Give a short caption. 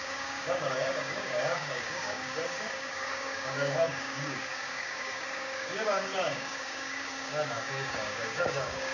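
A steady mechanical hum and whir runs throughout, with a man's voice coming in short, quiet snatches several times.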